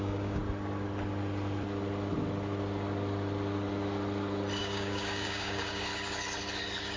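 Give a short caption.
Powermatic 14-inch bandsaw running with a steady motor hum while its blade cuts through a wooden board.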